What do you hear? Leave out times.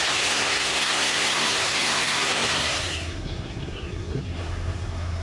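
Small waterfall splashing down rock ledges.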